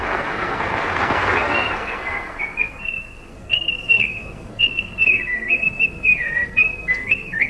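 Audience applause dies away over the first few seconds while a person whistles a tune, a run of short notes stepping up and down, with a few sharp clicks beneath it.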